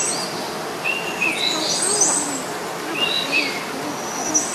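Birds calling over and over, a low hooting note together with high chirps and whistles every second or two. Under them is a steady hiss of chopped green chilies and garlic sizzling in hot oil in a wok.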